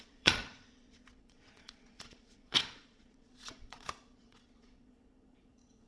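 A deck of tarot cards being shuffled by hand: a run of quick clicks and flutters, with two louder sharp snaps about half a second in and about two and a half seconds in. A last cluster of clicks follows, then the deck falls still as a card is drawn.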